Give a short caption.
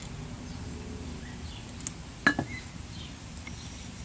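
A few light metallic clicks and knocks of an aluminium piston and its broken connecting rod stub being handled against the cylinder of a Briggs & Stratton opposed-twin engine.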